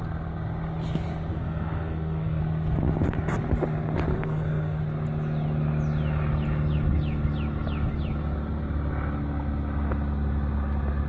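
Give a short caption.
A steady low motor hum with a few held tones that shift slightly in pitch, under a bird's repeated short falling chirps.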